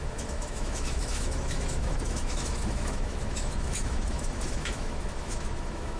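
Scania CN280UB city bus driving, heard from inside the passenger cabin: a steady low engine and road rumble that grows a little louder about a second in, with a few sharp clicks over it.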